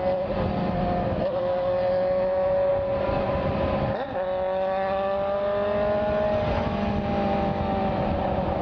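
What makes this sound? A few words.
motorcycle engine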